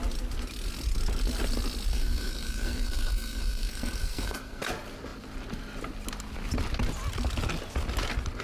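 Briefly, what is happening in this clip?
Mountain bike riding over dirt singletrack, recorded on a helmet camera: a steady rumble of wind on the microphone and tyres rolling on dirt, with scattered knocks and rattles as the bike goes over bumps.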